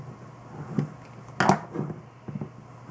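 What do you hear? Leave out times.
Small clicks and knocks of screws being tightened into the tubing clamps on an all-in-one water cooler's pump block.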